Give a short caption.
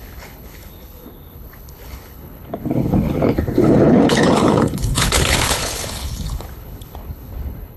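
A series of drops onto tiled paving, about six in all: liquid-filled balloons bursting and splashing, and glass smashing.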